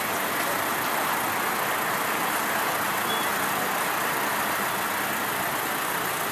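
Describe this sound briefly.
Road traffic on a town street: cars passing, a steady noise.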